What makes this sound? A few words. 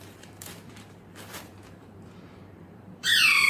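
parrot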